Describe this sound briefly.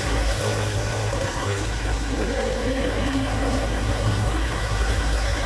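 John Deere 1025R compact tractor's three-cylinder diesel engine running steadily as its front loader raises a load on pallet forks.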